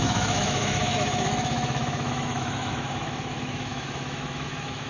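A vehicle engine idling with a steady hum, loud at first and slowly fading.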